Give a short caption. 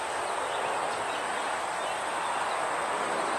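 Steady outdoor background noise that swells and fades slowly, with faint scattered high chirps.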